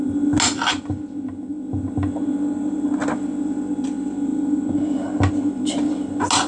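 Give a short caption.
Kitchen knife slicing mushrooms on a chopping board.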